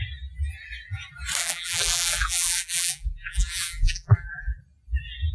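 Low, irregular thuds of footsteps and camera handling, with leaves and stems rustling as someone pushes through woodland undergrowth; the loudest rustle comes between about one and two and a half seconds in.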